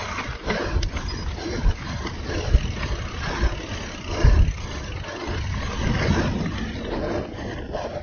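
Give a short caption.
2017 Liv Pique 3 mountain bike ridden on a dirt singletrack, heard from a chest-mounted camera: a steady rumble of wind and tyres on the microphone.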